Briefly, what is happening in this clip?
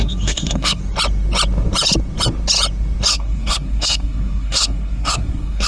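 Common starling nestlings begging.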